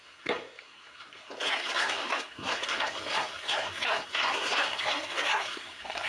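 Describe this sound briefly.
Wooden spatula stirring and scraping a thick tomato-and-spice masala around a metal kadai as it fries in oil.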